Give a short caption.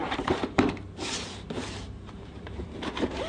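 A cardboard motherboard box being unsealed and opened: a blade slitting the seal sticker, the box handled and its lid flipped open. It starts with a few sharp clicks and taps.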